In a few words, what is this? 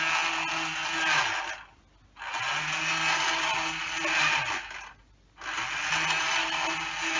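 bird scarer motor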